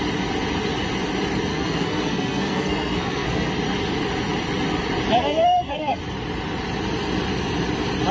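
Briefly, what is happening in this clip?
Diesel engines of a Sonalika DI-740 III tractor and a JCB 3DX backhoe loader running steadily, the tractor standing idle while the backhoe digs.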